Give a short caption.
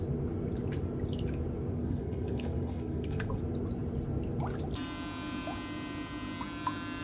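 Toenail nippers snipping a thick big toenail, a few sharp clicks over a low steady hum.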